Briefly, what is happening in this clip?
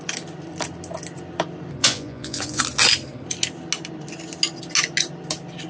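Small clicks, taps and scrapes of tools and parts being handled on a smartphone under repair.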